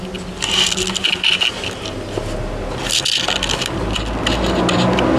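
Steel roller chain clinking and rattling on a 3D-printed go-kart sprocket, in two clusters of sharp metallic clicks, one about half a second in and another about two and a half seconds in, with scattered single clicks between.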